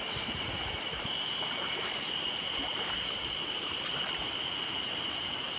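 Mountain headwater stream running over rocks, a steady rush of water, with a steady high-pitched tone above it and a couple of faint clicks about three and a half seconds in.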